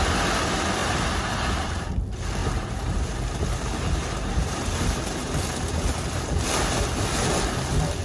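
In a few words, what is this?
rain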